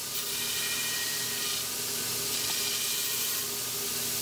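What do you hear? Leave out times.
Power grinder running with a dust collector, grinding dried fiberglass off a wooden longbow tenon to trim it even.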